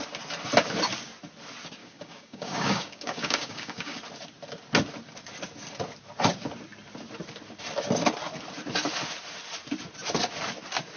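Cardboard shipping box being opened by hand: irregular scraping, tearing and rustling of cardboard and packing material, with a couple of sharp snaps about midway.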